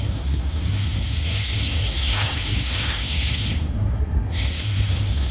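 Water spraying steadily from a handheld chrome-plated plastic shower head, a continuous soft hiss of fine spray; the hiss briefly thins for under a second about three and a half seconds in.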